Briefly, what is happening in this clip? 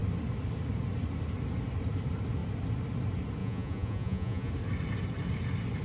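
Steady, even hum of a kitchen range hood exhaust fan running. Now and then a brief soft rustle as chopped vegetables are tipped into a steel pot.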